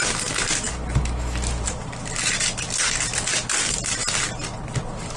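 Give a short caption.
Trading-card pack wrappers and cards being handled, with irregular crinkling and tearing rustles.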